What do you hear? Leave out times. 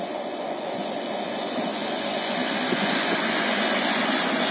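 TEM-TMH diesel shunting locomotive running light past at low speed.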